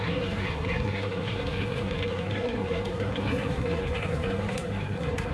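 Battered chicken deep-frying in a wok of hot oil, a dense sizzle with fine scattered crackles, over a steady machine hum that carries one constant tone.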